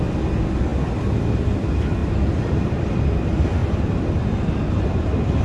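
Steady low outdoor background rumble with no distinct events, and a faint constant high tone running through it.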